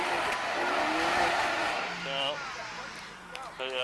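Jeep Wrangler engine revving hard under load as the tyres churn mud and it pulls up out of a rut, then easing off after about two seconds. Short bursts of voices come in near the end.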